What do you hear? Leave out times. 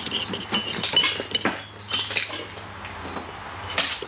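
A club hammer knocks out old mortar and brick pieces from a course of brickwork, in irregular sharp strikes.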